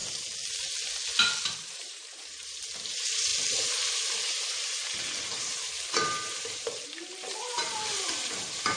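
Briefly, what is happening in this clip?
Raw prawns sizzling in hot oil with onions and spices in a metal pot, stirred with a spatula that scrapes the pot, with occasional sharp taps.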